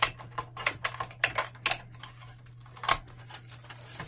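Irregular plastic clicks and taps from a Canon PIXMA TS5120 printer's front control panel and casing parts as they are handled and worked loose, about a dozen in quick, uneven succession, over a steady low hum.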